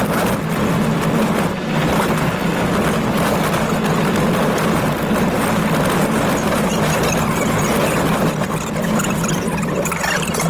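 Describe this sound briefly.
Toyota Land Cruiser driving over a rough gravel track, heard from inside the cabin: a steady engine drone with tyre and road noise and scattered small knocks and rattles from the bumps.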